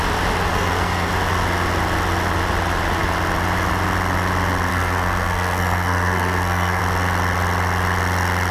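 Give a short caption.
Steady drone of a light aircraft's piston engine and propeller, heard from a camera mounted on the plane, with air rushing past over a low even hum.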